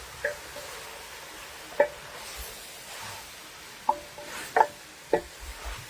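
A metal spoon knocking and scraping against a cooking pot as chicken curry is stirred, about seven irregular knocks with a short metallic ring, over a faint sizzle from the pot.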